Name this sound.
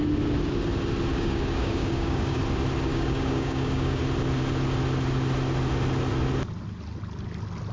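outboard motor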